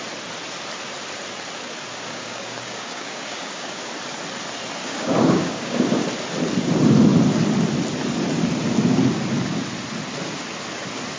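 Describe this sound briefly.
Steady rain falling through a thunderstorm.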